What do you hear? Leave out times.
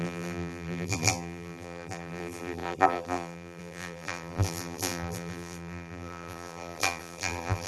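A metal spoon scraping and knocking against a wok and an aluminium pressure cooker as fried masala is scraped into boiled daal and stirred in.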